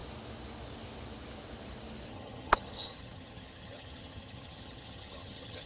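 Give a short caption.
A golf tee shot.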